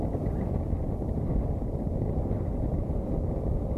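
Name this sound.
tractor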